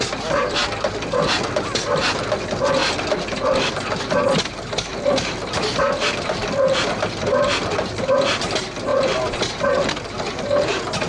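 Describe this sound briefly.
Vintage stationary engine with twin flywheels running, giving a regular, even beat over a fast mechanical clatter.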